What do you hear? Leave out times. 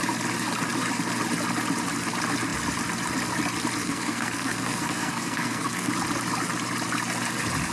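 Small backyard pond waterfall.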